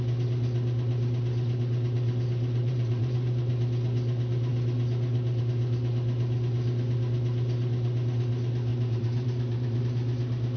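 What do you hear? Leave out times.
1962 RCA Whirlpool LJA70 washing machine running with a steady, unchanging motor hum.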